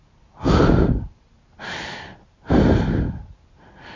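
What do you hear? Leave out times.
A woman breathing heavily and sighing.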